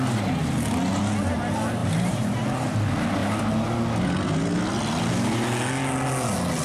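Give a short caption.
Several stock compact race car engines running hard on a dirt oval, their pitch rising and falling over and over as the cars speed up and slow down through the laps.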